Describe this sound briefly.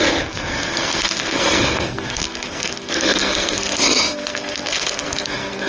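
Dry dead bracken and grass stems crackling and rustling as a hand pushes and pulls them aside, in a run of irregular crisp crinkles and sharp snaps.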